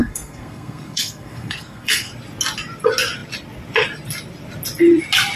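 Metal spoons clinking and scraping against plates and bowls as people eat: a scattered series of light, irregular clicks.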